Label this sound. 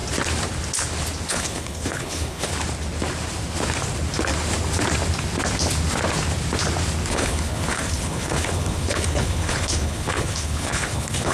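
footsteps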